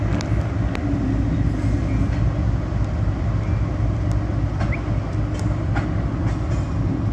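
Diesel locomotive running while freight cars roll along the track: a steady low rumble with scattered sharp clicks and a brief squeak about four and a half seconds in.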